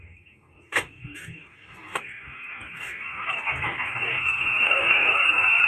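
Two sharp knocks, then a steady hiss from a cooking pot on the stove that builds over a few seconds until it is the loudest sound.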